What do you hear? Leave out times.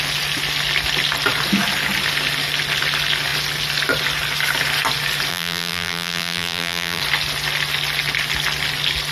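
Duck pieces deep-frying in hot oil in a wok: a steady sizzle, with now and then the short scrape or clack of a metal spatula turning the pieces.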